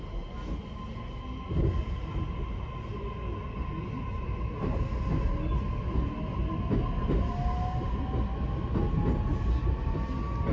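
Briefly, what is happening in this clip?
Running sound heard inside an E131-500 series electric train car as it gathers speed.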